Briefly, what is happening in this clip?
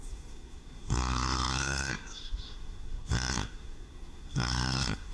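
Deer grunt calls made by a hunter to draw a doe back into view: four short, low, buzzy grunts.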